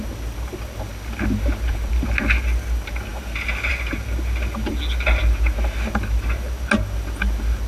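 Water slapping and rushing along the hull of an Enterprise sailing dinghy under way, with a steady deep rumble of wind on the microphone. A single sharp click, likely a fitting or block knocking, sounds about three-quarters of the way through.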